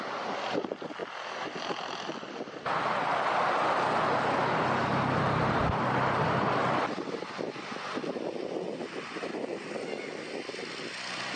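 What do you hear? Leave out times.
Light single-engine propeller aircraft running on an airfield as they taxi and roll on the runway.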